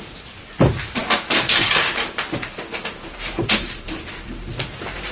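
Irregular knocks and clicks, with a stretch of rustling about a second in.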